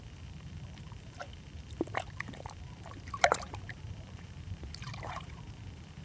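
A carp moving in shallow water, giving a few short splashes and trickles, the sharpest about three seconds in, over a steady low rumble.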